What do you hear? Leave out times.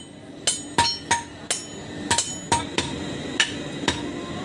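Hand hammer forging a red-hot iron bar on a railway-rail anvil.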